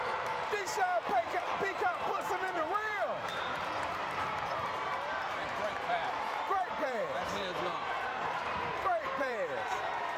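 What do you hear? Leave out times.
Indoor basketball game on a hardwood court: sneakers squeaking and the ball bouncing amid a loud, continuous crowd din of shouts and cheers that never lets up.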